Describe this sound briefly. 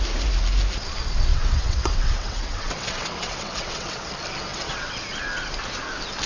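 Block of mozzarella rubbed fast against a flat metal hand grater.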